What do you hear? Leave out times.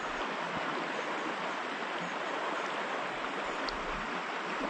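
River water rushing steadily over a stony bed.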